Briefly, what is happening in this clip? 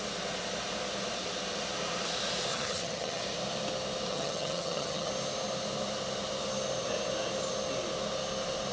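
Household vacuum cleaner running steadily with a constant whine, its hose sealed to the surfski's hull to suck a new rudder line through. A few faint knocks from handling the hose and tape.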